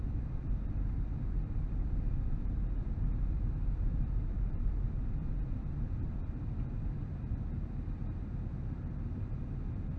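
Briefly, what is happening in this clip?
Steady low rumble of a car driving slowly in traffic, engine and road noise picked up by a dash cam's microphone inside the car.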